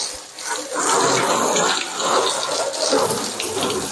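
Water from a garden hose splashing against a car and onto wet concrete, rinsing off sand; the splashing picks up about a second in and varies in strength.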